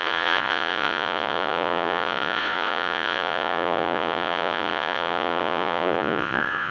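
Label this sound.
wind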